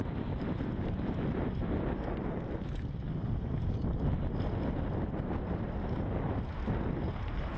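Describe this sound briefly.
Wind buffeting the microphone of a GoPro Hero 3 Black on a downhill mountain bike at speed, over the steady rumble of the Bergamont BigAir 6.1's tyres on a dirt and rock trail, with frequent knocks and rattles from the bike over the rough ground.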